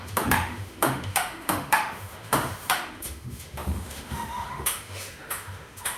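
Table tennis ball bouncing on the table and being tapped with a paddle: a string of sharp, irregular clicks, quick in the first three seconds, then fewer and farther apart.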